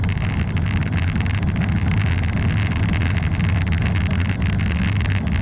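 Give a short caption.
Wind buffeting the microphone of a camera on a road bike descending at 45–65 km/h: a loud, steady rush, with tyre rumble on the asphalt and frequent small knocks.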